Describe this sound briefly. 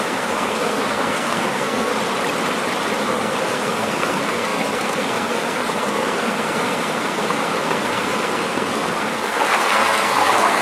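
Steady rush of a partly iced-over river running through rapids and over a low weir.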